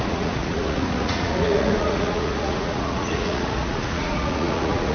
Soundscapes > Indoors
Bathhouse interior 1
Interior ambiance of the Hot Springs Bathhouse in Hot Springs, AR, USA. Voices can be heard but are unintelligible. Field recording. An Olympus LS-11 linear PCM recorder was used to record this 16-bit field audio recording.
ambiance, bathhouse, bathing, echo, field, flowing, interior, recording, water